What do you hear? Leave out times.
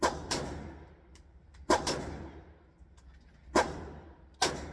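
Walther PDP Pro SD full-size 9mm pistol firing 115-grain CCI Blazer Brass: single shots at a steady, unhurried pace, about twenty in all, each ringing off the walls of an indoor range.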